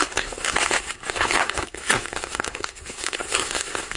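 A yellow padded paper envelope being torn open by hand, the paper ripping and crinkling in irregular crackles, loudest about a second and a half and two seconds in.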